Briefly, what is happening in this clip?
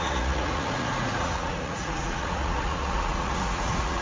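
Mercedes-Benz heavy truck with its diesel engine running as the tractor-trailer creeps past at walking pace, a steady low engine hum over tyre and road noise.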